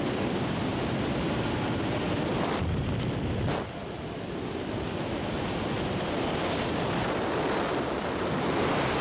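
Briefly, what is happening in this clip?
Wind rushing over the microphone of a skydiver's camera during a parachute descent.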